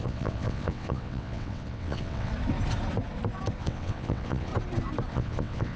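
Knife chopping grilled pork on a round metal pan: quick, even strikes about five a second, with a pause of about two seconds a little over half a second in before the chopping resumes.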